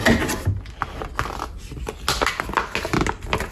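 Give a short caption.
Packaging being handled: paper and plastic sachets and a paper bag rustling and crinkling, with scattered knocks and clicks of items set down.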